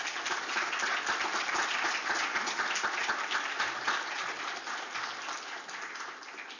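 Audience applauding: many hands clapping in a dense patter that starts at full strength and slowly dies down near the end.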